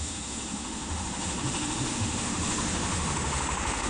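Diesel engine of a self-propelled mobile bandsaw rig chugging with a rapid, even beat as it drives along the road. It grows much louder about two and a half seconds in as the rig comes close.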